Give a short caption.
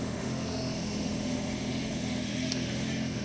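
Engine of a radio-controlled model Piper Cub tow plane running steadily at idle on the ground, waiting to tow a glider.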